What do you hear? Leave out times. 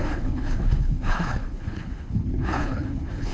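Wind buffeting an action camera's microphone as a low, gusting rumble.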